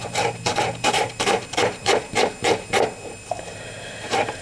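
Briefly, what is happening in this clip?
Kitchen knife chopping diced onion finely on a cutting board.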